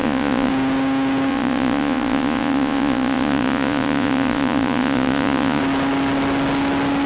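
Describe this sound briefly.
Electric motor and propeller of a Techone Angel EPP foam RC plane heard from a camera on board.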